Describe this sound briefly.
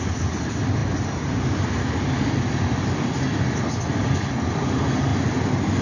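Freight train tank cars rolling past close by: a steady, loud rumble and clatter of steel wheels on the rails.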